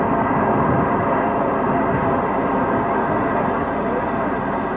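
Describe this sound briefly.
Steam locomotive.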